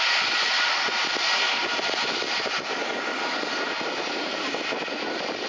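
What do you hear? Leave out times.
Twin turbofan engines of an Airbus A320-family airliner at low taxi thrust: a steady jet whine with a few held tones over a broad rush.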